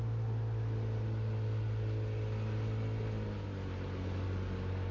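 A small fishing boat's motor running steadily at speed, a loud low drone that drops slightly in pitch about three and a half seconds in.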